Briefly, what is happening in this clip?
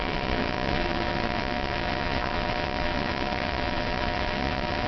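Steady electrical hum of a few fixed tones, with a couple of faint clicks from hand work at the car's door sill.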